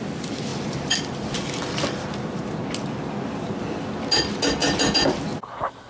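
A few scattered light clinks and taps at a table, then about a second of quick rattling clicks near the end as a small plastic container of sprinkles is shaken.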